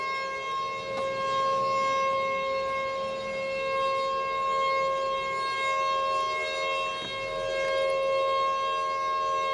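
Outdoor tornado siren sounding close by, a single steady wailing tone whose loudness swells and eases every few seconds, over heavy rain. It is sounding a tornado warning.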